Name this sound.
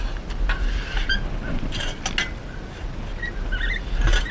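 metal latch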